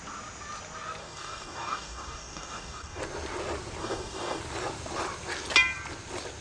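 Metal ladle stirring and scraping melted palm sugar bubbling in an aluminium pot. From about two and a half seconds in there is a busy run of scraping and crackling strokes, and a single sharp ringing knock comes about five and a half seconds in.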